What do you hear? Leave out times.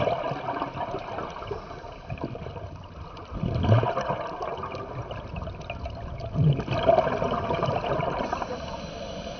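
Underwater sound of a scuba diver breathing through a regulator.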